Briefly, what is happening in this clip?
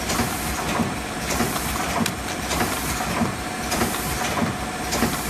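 K-cup filling and sealing machine running.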